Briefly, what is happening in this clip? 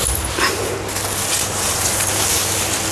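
Pop-up mosquito net's soft mesh and sprung hoop frame rustling and swishing as it is twisted and folded down by hand, in about half a dozen short brushes over a steady low hum.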